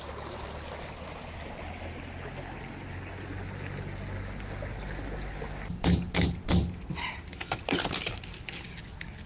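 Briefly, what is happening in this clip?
Shallow stream water running steadily.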